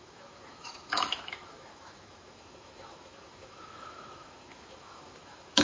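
Mostly near silence, with a short faint clatter about half a second in and a single sharp click near the end: a small graduated cylinder knocking on glassware and the tabletop as it is handled and set down after pouring.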